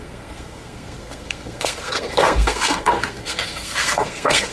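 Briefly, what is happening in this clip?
Sheets of patterned paper rustling and sliding, with a few short plastic clicks from a Martha Stewart butterfly craft punch as it is pressed and moved along the paper.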